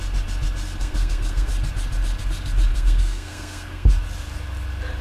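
Ink blending brush rubbed in quick strokes over cardstock: a soft, scratchy brushing with low rumble from the table, with a single knock about four seconds in.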